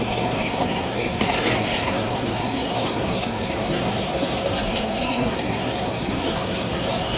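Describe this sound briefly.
Marsh ambience: a continuous chorus of distant animal calls under a steady high-pitched whine.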